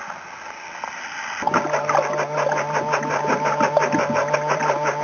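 Kawasaki jet ski engine heard through a camera held underwater: first a muffled, watery hiss, then about a second and a half in a steady engine drone with a fast pulsing comes in sharply and runs on.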